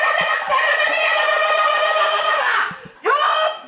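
A woman's voice through a handheld megaphone: one long drawn-out call lasting almost three seconds, then a shorter call near the end.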